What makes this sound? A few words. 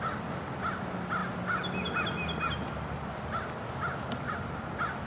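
bird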